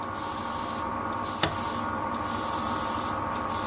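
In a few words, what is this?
airbrush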